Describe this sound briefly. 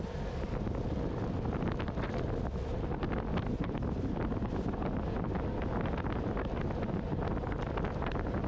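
Loud, steady wind noise buffeting the microphone, with a faint steady hum underneath.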